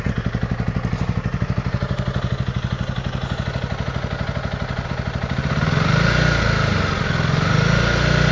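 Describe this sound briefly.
Honda CRF300 Rally's single-cylinder four-stroke engine idling through its stock exhaust with an even pulse.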